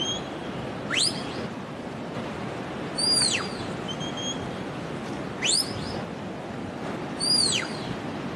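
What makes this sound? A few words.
whistle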